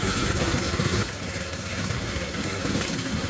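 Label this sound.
mini bike engine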